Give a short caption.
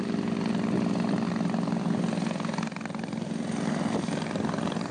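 Fire-service rescue helicopter approaching and descending to land.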